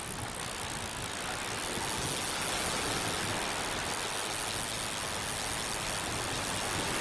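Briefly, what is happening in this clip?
Small sea waves breaking and washing on the shore, with wind rumbling on the microphone.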